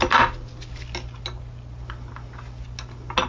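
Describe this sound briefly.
Small steel parts of a lathe turret tailstock and a hand tool being handled and fitted: faint scattered metal clicks and taps.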